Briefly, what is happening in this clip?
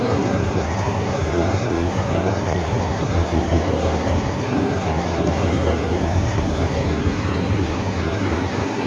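Heavy rain falling, a steady, loud hiss of water that barely changes.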